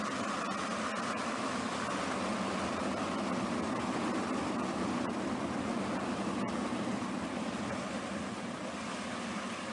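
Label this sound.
sprint car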